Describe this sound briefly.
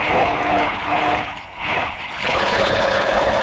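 Minibus driving through a flooded dirt road, water splashing and rushing around its wheels over the running engine.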